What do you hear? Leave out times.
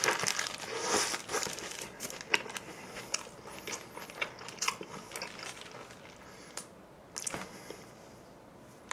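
A man biting into and chewing a double bulgogi burger: soft crunches and wet mouth smacks, some sharp, scattered irregularly.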